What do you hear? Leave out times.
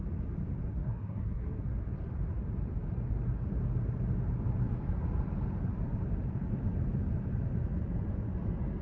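A car driving at steady speed: a continuous low rumble of engine and tyre noise.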